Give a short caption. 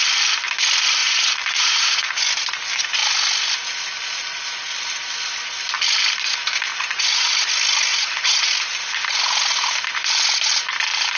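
Small wooden toy-truck parts being hand-sanded: irregular rubbing strokes of abrasive on wood, broken by a number of sharp knocks and clicks.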